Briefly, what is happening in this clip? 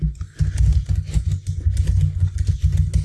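Typing on a computer keyboard.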